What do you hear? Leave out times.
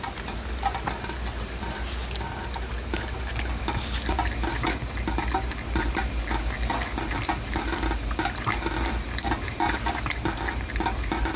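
Domestic cat lapping water from a thin stream running out of a kitchen tap: a long run of faint, quick, wet ticks.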